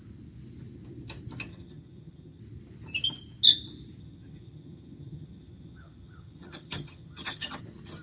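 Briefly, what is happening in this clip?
Steady high-pitched insect chorus.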